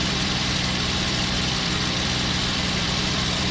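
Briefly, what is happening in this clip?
P-51 Mustang's V-12 piston engine and propeller running steadily at cruise in formation flight, heard from inside the cockpit with rushing wind noise; the pitch and level do not change.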